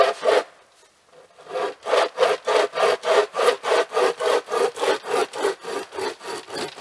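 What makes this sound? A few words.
hand saw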